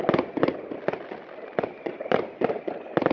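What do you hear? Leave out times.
Fireworks display: aerial shells launching and bursting in quick clusters of sharp bangs.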